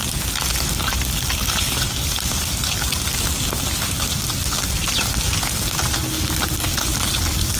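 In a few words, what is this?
wood fire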